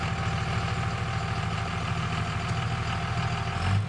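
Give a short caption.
A 24-valve 5.9-litre Cummins inline-six turbo diesel in a 2002 Dodge Ram 2500 idling steadily through a Magnaflow exhaust.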